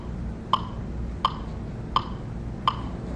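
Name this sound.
metronome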